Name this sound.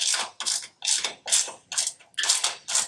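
ratchet wrench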